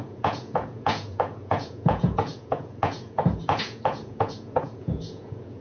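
Sampled drum loop playing back from a Roland SP-555 sampler, with shaker hits being overdubbed from its velocity-sensitive pads: a steady run of crisp hits about three a second, some with a kick underneath, thinning out near the end.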